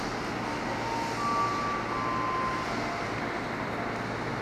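Steady hum and rush of a KRL Commuterline electric train standing at the platform with its doors open, with a few faint, brief high tones now and then.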